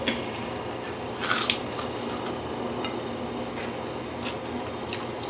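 A bite into a crisp, golden-fried masa sope: one short crunch about a second in, followed by a few faint chewing clicks.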